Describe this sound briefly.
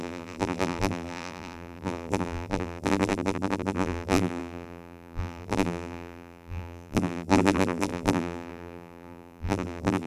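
Fireworks display: aerial shells bursting in rapid clusters of bangs and crackles, with short lulls between volleys.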